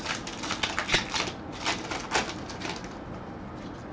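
Baseball trading cards and a pack wrapper handled by gloved hands: a run of quick crinkles, rustles and clicks, then one sharp knock on the table about four seconds in.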